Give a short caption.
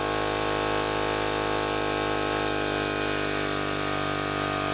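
Small brass single-cylinder oscillating model steam engine running fast with a steady whirring hum.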